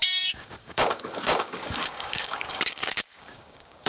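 A shot timer's start beep, then a Glock 19 pistol firing two quick shots about half a second apart. The clicks and rattles of a magazine reload follow, and a third shot comes near the end.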